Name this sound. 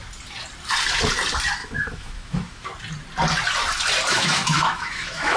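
water splashing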